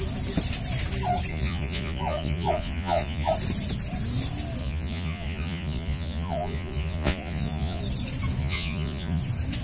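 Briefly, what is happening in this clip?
Turkeys calling in several short runs of quick notes, over a steady high hiss.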